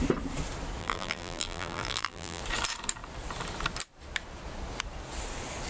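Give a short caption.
Steady rain falling, with scattered sharp taps and clicks through it.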